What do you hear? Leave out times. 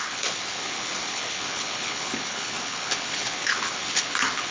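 Eggs being cracked open one after another, sharp taps at irregular intervals.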